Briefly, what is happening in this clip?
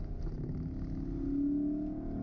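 Lexus LC500's 5.0-litre naturally aspirated V8 accelerating through the gears, heard from inside the cabin.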